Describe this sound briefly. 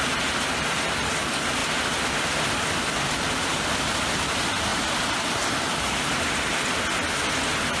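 Steady rain, a dense even hiss.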